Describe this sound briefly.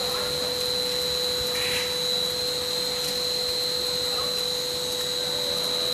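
PVC blown-film machine running steadily: a constant blower-like whir with a held mid-pitched tone and a high whine, as the extruder and air ring keep the film bubble inflated.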